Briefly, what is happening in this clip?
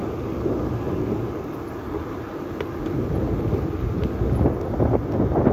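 Wind buffeting the microphone while riding a bicycle.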